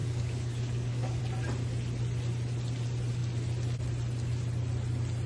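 Shrimp, vegetables and pasta sizzling in a frying pan over a gas burner, over a steady low hum. A short click about three and a half seconds in.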